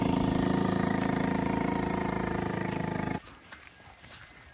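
Small motorcycle engine running close by and slowly fading as it pulls away, cut off abruptly about three and a half seconds in. Faint footsteps on a dirt trail follow.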